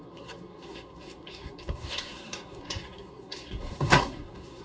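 A few light knocks and taps from a spoon as sour cream is dolloped onto a salad, the loudest about four seconds in.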